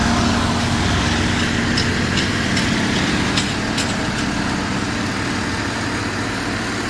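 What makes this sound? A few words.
paving machine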